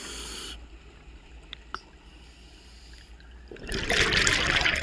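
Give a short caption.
Scuba diver breathing through a regulator underwater.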